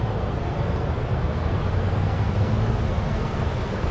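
Steady rushing of a rocky mountain river's rapids, with a faint low drone joining about halfway through.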